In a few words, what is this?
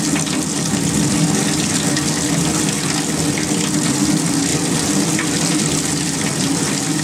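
water tap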